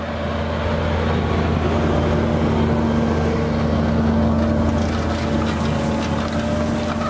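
Tractor engine running steadily under load while pulling a tine cultivator through the soil: a constant low engine hum with a steady tone over a dense noise.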